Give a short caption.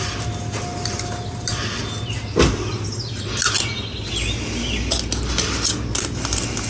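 Scattered light clicks and knocks from handling small metal screw-cap cans of PVC primer and cement and a PVC pipe while the primer and cement are daubed on, over a steady low hum, with birds chirping in the background.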